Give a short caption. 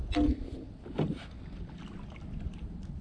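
Hooked redfish thrashing at the surface beside an inflatable skiff: several bursts of splashing.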